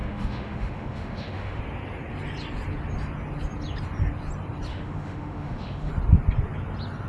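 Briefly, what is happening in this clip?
Birds chirping.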